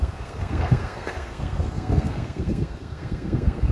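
Gusty wind buffeting the microphone in uneven low rumbles, over the faint hum of a LiftMaster LA500 swing-gate actuator driving the gate leaves open.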